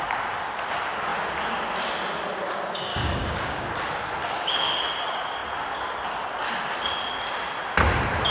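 Ping-pong balls clicking off tables and bats from several table tennis games at once, over a steady sports-hall din. There are a few short high squeaks, likely shoes on the wooden floor, and two dull thumps, about three and a half seconds in and near the end.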